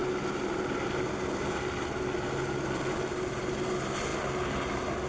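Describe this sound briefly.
Helibras AS350 Esquilo helicopter hovering, its rotor and single turbine engine running steadily and loudly, with an even hum.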